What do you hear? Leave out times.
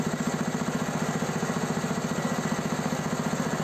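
Small air-cooled single-cylinder petrol engine, a Honda GX-style clone, running steadily.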